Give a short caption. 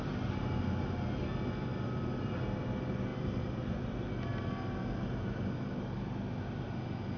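Tram passing close by on street rails.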